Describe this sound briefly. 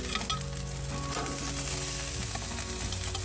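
Beef patties sizzling on a gas grill grate while a metal spatula scrapes under them and clinks against the grate and plate as they are lifted off, giving a handful of sharp clicks.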